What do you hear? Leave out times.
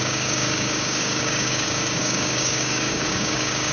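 Pressure washer running steadily with the hiss of a foam gun spraying car-soap foam.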